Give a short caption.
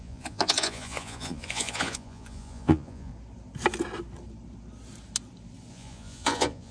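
Kitchen knife cutting vegetables on a wooden cutting board: irregular sharp knocks of the blade on the board, with scraping and handling sounds between them.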